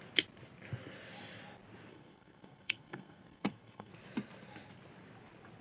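Fingers mixing rice and boiled chicken on a plate: a faint soft squishing with about five sharp clicks of the hand against the plate, the loudest about half a second in.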